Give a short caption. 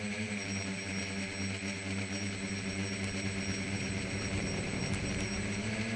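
Tricopter's three electric motors and propellers buzzing loudly and steadily, heard close up from on board the craft.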